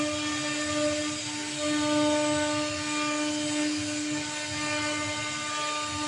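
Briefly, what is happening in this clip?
CNC router spindle running at a steady pitch, its bit cutting into teak as it carves a relief panel; the whine holds steady while the cutting noise swells and dips as the bit moves through the wood.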